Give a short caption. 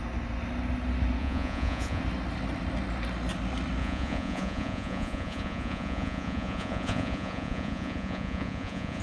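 Caterpillar 312 hydraulic excavator and a dump truck working, their diesel engines running steadily.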